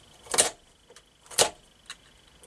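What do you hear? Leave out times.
Small steel bracket pieces and nuts clinking and tapping as they are handled and set down on a wooden workbench: scattered, irregular metallic knocks.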